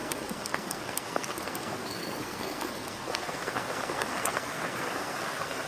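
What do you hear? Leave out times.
Spicy fish and mushroom curry boiling in a wok over a wood fire.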